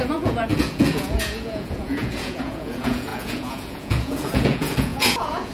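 Voices talking with background chatter and a few light knocks.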